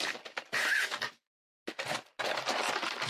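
Tape and thin cardboard packaging being pulled and torn open by hand: crackly tearing and rustling in short bursts, with a brief pause around the middle.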